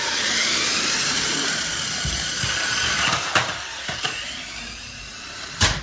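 Toy race car's motor whirring as it runs across a wooden floor, its whine rising and falling, with a few knocks and a loud thump about five and a half seconds in.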